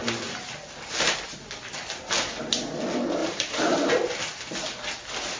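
Young puppies giving a few short, soft calls, amid scattered rustling and light knocks.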